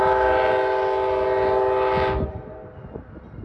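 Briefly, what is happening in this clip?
Amtrak locomotive's multi-chime air horn sounding two blasts.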